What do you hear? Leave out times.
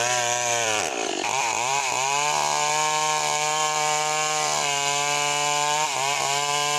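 Stihl MS 381 two-stroke chainsaw at full throttle cutting through a kapok log, its pitch dipping briefly as the chain bites and recovering. Several quick revs down and up follow.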